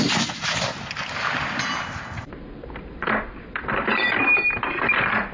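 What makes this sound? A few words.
rifle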